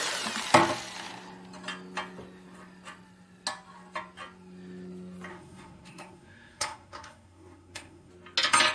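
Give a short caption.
Hand tools and metal bits being handled and scraped on a cast-iron engine block.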